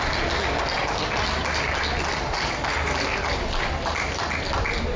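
Audience applauding, many hands clapping irregularly.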